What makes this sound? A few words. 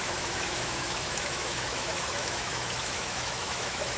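stream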